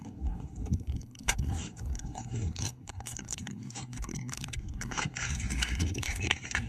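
Foil wrapper of a Kinder Surprise chocolate egg crinkling and tearing as it is peeled off, with sharp snaps of the thin chocolate shell breaking open. The crackling is thickest near the end.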